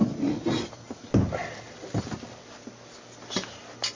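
Objects knocking about as a metal helmet is pulled down from a high shelf: one sharp knock about one and a half seconds in, then a few lighter knocks and bumps.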